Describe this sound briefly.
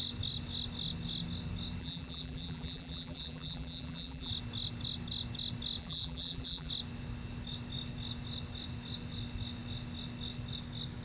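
Night insects calling.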